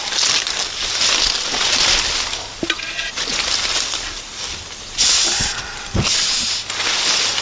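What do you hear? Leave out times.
Leaves and thin branches rustling and crackling as someone moves among them.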